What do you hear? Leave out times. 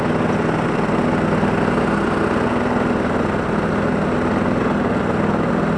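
Petrol engine of a Husqvarna LTH 174 lawn tractor running steadily at working speed while it drives across grass towing a flail mower, with an even drone and no change in pitch.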